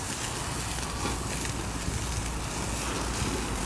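Gas grill running hot with picanha fat sizzling on the grates and dripping grease flaring in the burner flames: a steady hiss with a low rumble and a few faint crackles.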